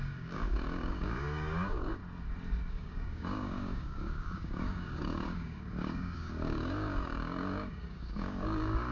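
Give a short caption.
Motocross bike engine heard from a helmet-mounted camera while racing. Its pitch rises and falls over and over as the rider accelerates and backs off.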